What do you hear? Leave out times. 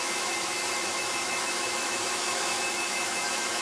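Steady noise of machinery on a confectionery production line, with motors and mixers running and several steady hum tones over a broad hiss.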